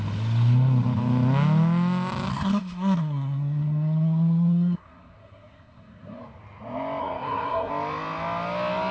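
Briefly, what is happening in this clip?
Rally car engines revving hard on a gravel stage, several cars in turn, pitch climbing and dropping with each gear change. In the last part a car slides through loose gravel, its engine at high revs over a loud hiss of spraying stones.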